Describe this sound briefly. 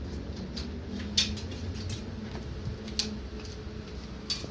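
Scattered light clicks and taps over a low steady hum.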